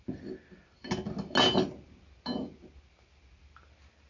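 Clunks and knocks of a metal ingot mould and pliers being handled and set down on a brick: three separate knocks, the loudest about one and a half seconds in.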